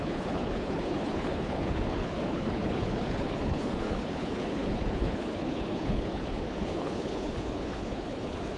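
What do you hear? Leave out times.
Steady wind rushing through the trees, with gusts buffeting the microphone in low rumbles.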